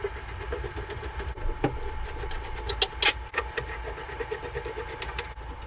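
Scattered light knocks and taps of the wooden Canterbury being handled and shifted, the loudest a little after two and a half seconds in, over a steady low hum with a faint steady whine.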